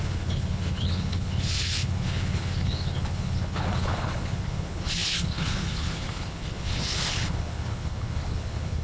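Outdoor ambience with a steady low rumble, a few faint bird chirps, and three short hissing noises about one and a half, four and a half and six and a half seconds in.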